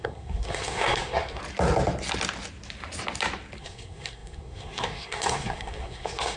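Stiff paper pages of a handmade journal rustling and crinkling as they are turned, in two bouts, with a sharp tap near the start of the first.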